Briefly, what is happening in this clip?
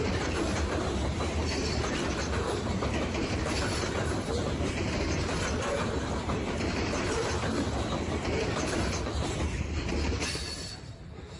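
Freight train of covered hopper cars rolling past close by: a steady rumble with the wheels clicking over rail joints at an even beat, and a few brief high wheel squeals.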